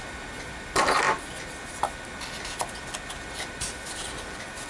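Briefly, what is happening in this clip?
Wooden spring clothespins being handled and clipped onto the rim of a fabric-covered plastic cup: scattered light clicks and rustles.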